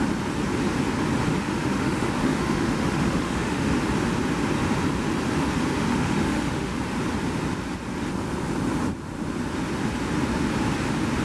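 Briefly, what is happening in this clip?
A waterfall and whitewater rapids in high flow, making a steady, loud rush of water.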